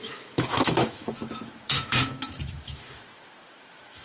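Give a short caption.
Steel tools clinking and scraping against the metal body of a diecast model car: a screwdriver and side cutters being handled against the stripped shell. The clinks come in a few short clusters with quiet gaps between.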